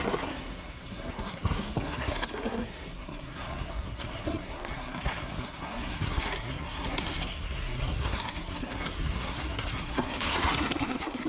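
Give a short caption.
Enduro mountain bike clattering at speed down a forest trail: tyres on dirt and roots with a constant run of knocks and rattles from the bike, over a heavy low rumble.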